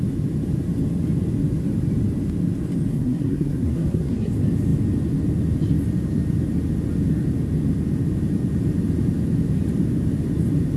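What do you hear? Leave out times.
Steady low rumble inside the cabin of a Boeing 737-700 climbing after takeoff, from its CFM56-7B engines at climb thrust and the airflow over the fuselage.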